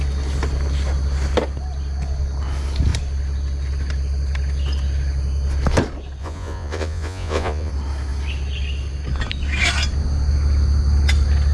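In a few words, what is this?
motorcycle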